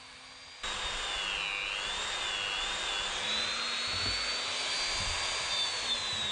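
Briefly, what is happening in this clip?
Handheld rotary tool spinning a small abrasive polishing wheel against the metal parts of an antique coffee grinder.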